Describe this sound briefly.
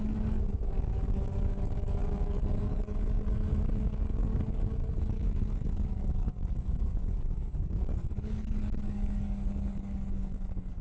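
Datsun 2000 roadster's 2.0-litre four-cylinder engine running hard at racing speed, heard from inside the open cockpit.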